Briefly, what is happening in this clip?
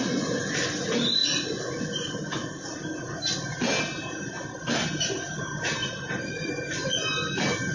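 Passenger coaches of an arriving express train rolling slowly past, wheels rumbling and knocking over rail joints.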